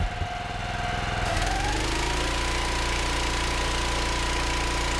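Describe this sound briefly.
Loncin G420 14 hp petrol engine driving a pressure washer pump under auto throttle control.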